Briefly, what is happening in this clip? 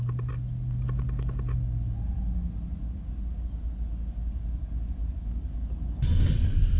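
BNSF diesel freight locomotive rumbling as it approaches at low speed.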